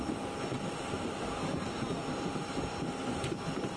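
Aircraft engines running steadily on the apron: a constant noise with a thin whine held on one pitch.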